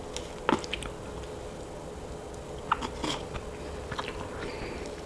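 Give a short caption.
Close-miked mouth sounds of a person eating baked chicken: biting and chewing, with irregular sharp clicks.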